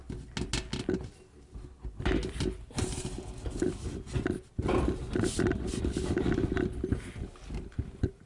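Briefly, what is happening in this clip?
Handling noise as a mini bike seat is worked onto its frame and hooked into the bracket: irregular knocks, taps and scrapes.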